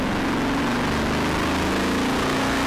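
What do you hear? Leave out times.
Touring motorcycle's engine running on a chassis dynamometer during a dyno run.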